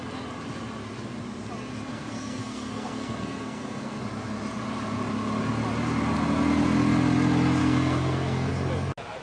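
Ferrari 360 Spider's V8 engine running at low, steady revs as the car rolls slowly past, growing louder over several seconds and then cut off suddenly near the end, with people talking around it.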